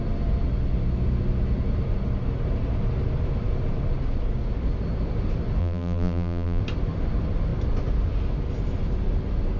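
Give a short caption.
Scania K360iB bus's five-cylinder diesel engine running under way, with a strong low hum whose pitch drifts up and down as it drives and steady road noise underneath.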